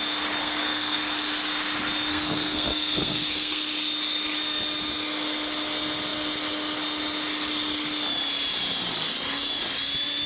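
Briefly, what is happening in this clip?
WEN 5662 13.5-amp electric snow thrower running with a steady motor whine.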